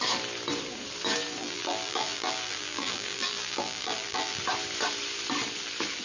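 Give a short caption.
Metal spatula scraping and knocking against an aluminium wok as egg fried rice is stir-fried, each stroke giving a short metallic ring, over a steady sizzle.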